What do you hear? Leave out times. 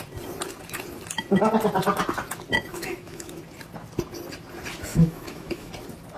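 Close-miked eating sounds: wet chewing, lip smacks and short throaty mouth noises.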